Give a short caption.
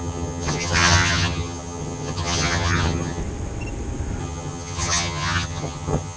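A hooked fish splashing and thrashing at the surface on the line beside the kayak, in four short splashy bursts.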